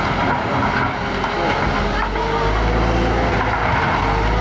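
Wheel loader's diesel engine running under load, a steady low drone that grows louder a little over halfway through.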